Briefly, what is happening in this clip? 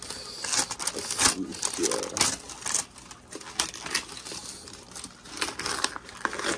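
Paper mailing envelope being roughly torn open and crinkled by hand.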